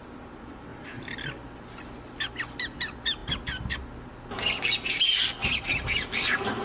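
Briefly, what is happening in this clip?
Green-cheeked conures squawking.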